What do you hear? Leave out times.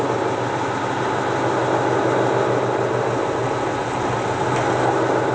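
Electric drill running steadily under load, its freshly sharpened HSS twist bit cutting into a metal block held in a vise.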